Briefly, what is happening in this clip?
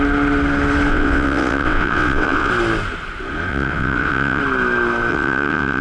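Water-jet outboard motor of a river boat running at speed.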